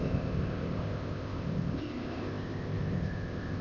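Steady low background rumble of a large indoor space, an even noise with a few faint brief tones in it.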